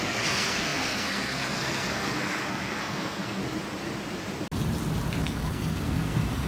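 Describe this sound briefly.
Torrential rain and gusting wind of a Mediterranean hurricane-like storm, a steady rushing noise.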